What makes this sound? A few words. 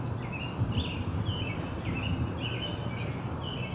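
animal calls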